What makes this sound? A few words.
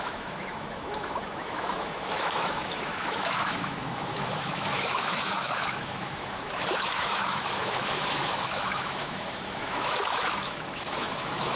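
water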